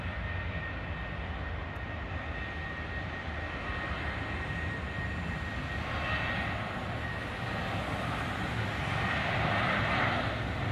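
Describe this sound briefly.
Boeing 737-700's CFM56-7B turbofan engines at takeoff thrust during the takeoff roll.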